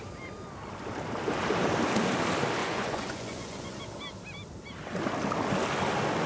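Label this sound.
waves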